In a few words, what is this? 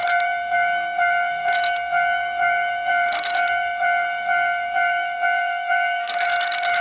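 crossing bell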